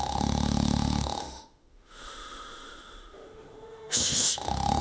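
A person snoring loudly: two long snores about two seconds apart, with a quieter breath in between.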